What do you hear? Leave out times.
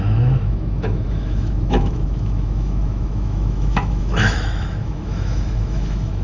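Steady low mechanical hum, with scattered metallic clicks and knocks from a wrench tightening the pipe fittings on a replacement scroll compressor.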